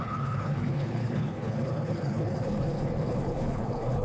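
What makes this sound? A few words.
soundscape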